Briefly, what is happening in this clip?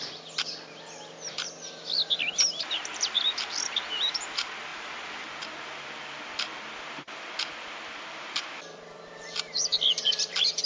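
Small songbirds chirping in quick, high flurries that come in three bursts, over a steady low hum with sharp clicks now and then.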